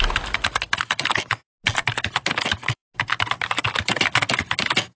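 The tail of a deep boom fades out at the start. Then come rapid, irregular clicks like typing on a keyboard, in three runs with two short pauses, which stop abruptly about five seconds in.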